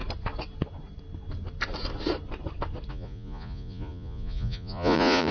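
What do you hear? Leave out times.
A person eating luosifen rice noodles in spicy broth: soft chewing clicks throughout, broken by noisy slurps.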